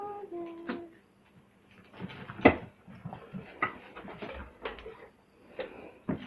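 A clear plastic exercise ball with a chinchilla inside rolls and bumps over a wooden floor, giving scattered clicks and knocks; the loudest knock comes a little before halfway. At the very start there is a brief pitched whine.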